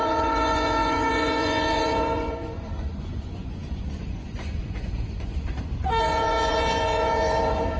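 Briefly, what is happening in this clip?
Freight locomotive air horn sounding a series of blasts.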